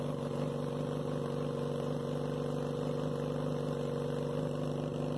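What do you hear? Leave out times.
Yamaha FZ6's 600 cc inline-four idling steadily just after starting.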